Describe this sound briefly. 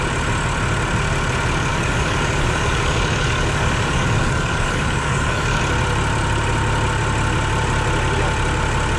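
Massey Ferguson 6170 tractor's diesel engine running steadily at idle.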